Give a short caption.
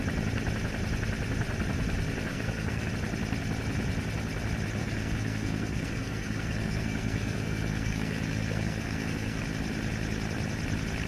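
Helicopter in flight, its rotor and turbine engine running steadily, heard from a camera mounted beside the landing skid.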